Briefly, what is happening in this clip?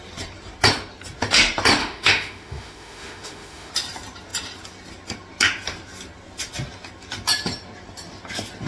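Metal tube poles and shelf frames of a Bloom four-tier greenhouse clinking and knocking as they are pushed together by hand. Scattered clicks with a few louder knocks.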